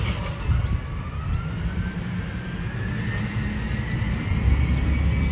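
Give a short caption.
Garbage truck's engine running as the truck pulls slowly away.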